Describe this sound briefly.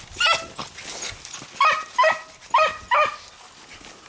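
Beagles baying while running a rabbit's scent trail in snow: rapid short bays coming in runs, with a few brief pauses.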